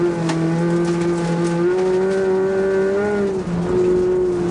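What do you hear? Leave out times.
Rally car engine heard from inside the cabin, driven hard on a snow stage.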